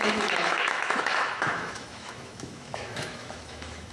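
Audience applause: a patter of sharp claps that thins out and dies away within about two seconds.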